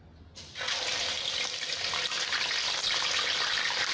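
Whole snakehead fish sizzling in hot oil in a wok, the sizzle starting suddenly less than a second in as the fish goes into the oil, then holding as a steady hiss.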